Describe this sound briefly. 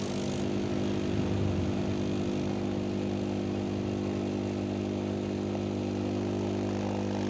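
A steady motor hum: a drone of several fixed low tones at an even level.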